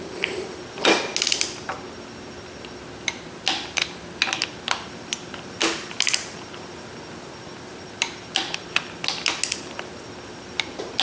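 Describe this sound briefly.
Torque wrench tightening the camshaft gear bolts toward 21 ft-lb.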